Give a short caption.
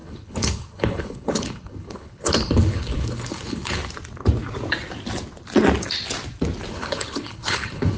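A large mass of store-bought slime mixed with clay, squeezed, stretched and folded by hand.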